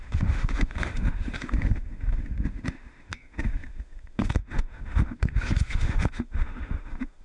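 Wind buffeting and handling noise on an action camera's microphone: irregular thumps, rubbing and crackles as the camera is moved about and pressed against a shirt, with a sharp click about three seconds in.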